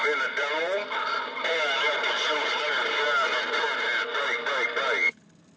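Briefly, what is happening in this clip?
A voice coming in over a Galaxy radio transceiver's speaker.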